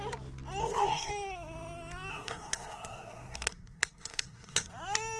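Infant crying: a long wail of about three seconds, then a few sharp clicks, then a second wail near the end.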